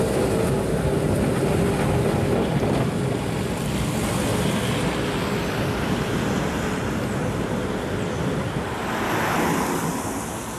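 Tatra KT4D articulated tram pulling away on its rails, its motor hum and wheel noise fading as it draws off, over road traffic noise on a wet street. A louder rush of traffic swells about nine and a half seconds in, and the level drops near the end.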